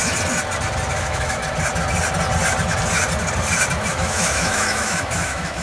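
Modified Anet A8 Plus 3D printer running a PETG print: its stepper motors move the print head and bed in uneven spurts over a steady fan hum.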